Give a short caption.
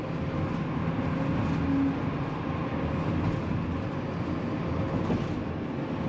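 Steady road and engine noise inside a motorhome cab at highway speed, with a faint steady hum and occasional light knocks.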